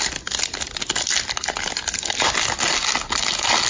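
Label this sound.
card pack wrapper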